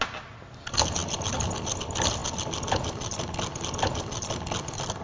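The wheel of a home-made wooden hand generator being spun by hand: a whirring, rattling run of rapid clicks that starts about half a second in and fades near the end.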